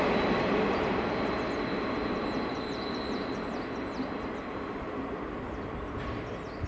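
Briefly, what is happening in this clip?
A passenger train moving away after passing over the crossing.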